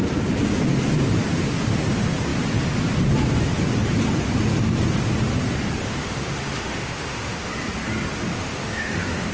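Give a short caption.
Heavy downpour: a dense, even hiss of rain.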